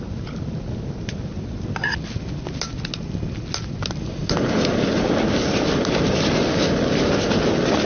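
Wood campfire crackling, with a few sharp pops. About four seconds in, a louder, steady hiss sets in and carries on.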